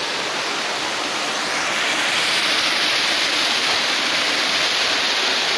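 Water pouring down an artificial rock waterfall cascade: a steady rush that swells louder and brighter about two seconds in and eases off near the end.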